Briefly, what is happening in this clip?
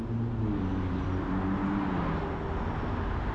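A car engine climbs in pitch as it accelerates.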